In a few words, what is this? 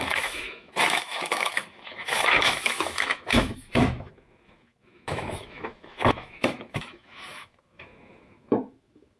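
paper pack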